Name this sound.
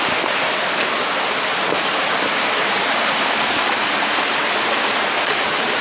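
stream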